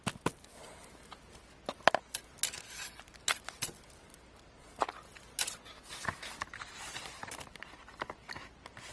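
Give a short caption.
A small digging pick chipping and scraping at a water-softened plaster dig block, making rapid irregular clicks and short scrapes as crumbs break off.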